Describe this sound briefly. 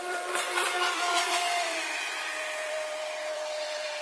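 Radio-controlled model boat's motor whining as the boat runs on the water.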